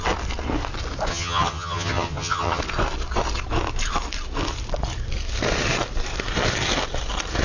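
Crunching of a block of frozen shaved ice: gloved hands break a chunk off the icy slab and teeth bite into the frozen pieces, a dense run of crisp crackles and crunches. The crunching is louder and denser for a couple of seconds near the end.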